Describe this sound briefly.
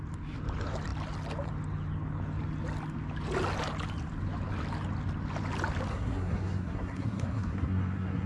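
Water lapping against a small fishing boat, with a low steady hum throughout.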